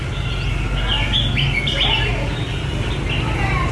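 Caged red-whiskered bulbuls chirping and singing: a string of short, bright notes that slide up and down, busiest about a second in, over a steady low hum.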